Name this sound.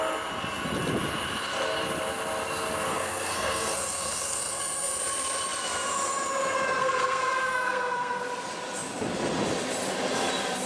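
freight train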